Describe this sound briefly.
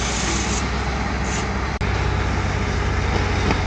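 Diesel engine of a small crawler bulldozer running steadily while it pushes dirt with its blade.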